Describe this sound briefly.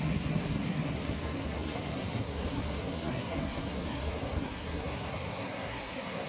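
Steady rushing noise of falling water and wind on the microphone.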